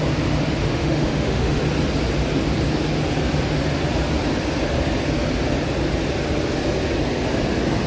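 Steady indoor shopping-mall ambience: an even hiss of air handling and distant background noise from the open concourse.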